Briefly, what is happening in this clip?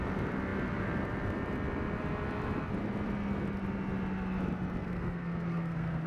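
Motorcycle engine pulling at highway speed under heavy wind rush. The engine note holds steady and sags slightly.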